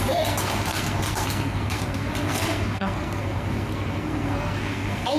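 Short, wordless child vocal sounds over a steady low hum, with a single sharp click about halfway through and a louder laugh-like voice sound just before the end.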